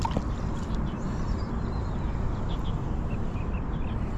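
Steady low outdoor rumble with a few faint, short bird chirps about two to three seconds in.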